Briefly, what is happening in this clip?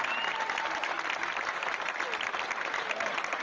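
Audience clapping, with a few voices calling out over the applause.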